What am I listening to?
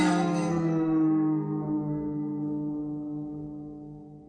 Sound effects > Other
TOONBoing-Samsung Galaxy Smartphone, CU Guitar, Boing, Down Nicholas Judy TDC
A guitar boing down.
boing, Phone-recording